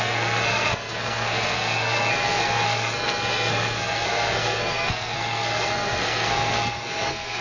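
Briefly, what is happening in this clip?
Engine of an Oxbo seed corn harvester running steadily, a low hum with a steady higher whine over it, while its hopper of picked seed corn ears is raised to dump.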